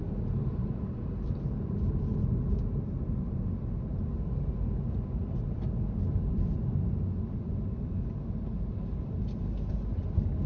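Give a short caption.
Steady low rumble of a car driving in city traffic, engine and tyre noise.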